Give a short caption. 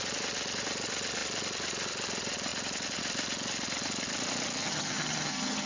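A Magnum FS91AR four-stroke glow engine driving a propeller runs at high speed on its break-in run.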